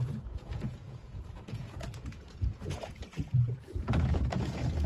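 Irregular knocks and clatter of crab-trap gear on a small open fishing boat as the trap line is hauled in by hand, with a low rumble about four seconds in.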